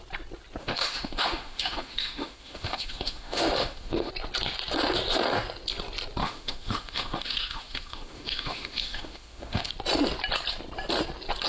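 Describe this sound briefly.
Close-miked slurping and chewing of sweet potato glass noodles in hot and sour soup.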